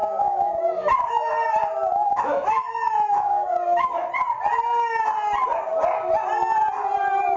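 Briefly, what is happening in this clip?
A pack of pet dogs, among them a Siberian husky and a beagle, howling together in overlapping howls that slide up and down in pitch, with a hound's shrill yelping mixed in. Under them runs a steady tone from the tornado siren test that they are howling along to.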